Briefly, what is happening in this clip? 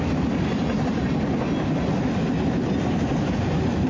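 Loaded freight cars of a mixed manifest train rolling past close by: a steady, loud rumble and clatter of steel wheels on the rails.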